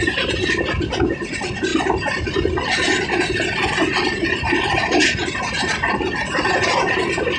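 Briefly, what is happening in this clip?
Passenger train running steadily, heard from inside a coach with an open window: continuous rushing and rattling noise of wheels on rails and the moving coach.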